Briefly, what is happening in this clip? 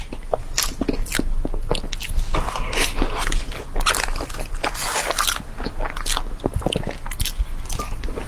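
A metal spoon scraping and clicking against the inside of a plastic tub in quick, irregular strokes, close-miked, with mouth sounds of eating.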